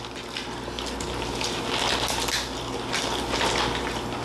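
Plastic seafood-boil bags and disposable gloves crinkling, with the crunch and squish of king crab legs and seafood being broken open and eaten by hand: many short, irregular crackles.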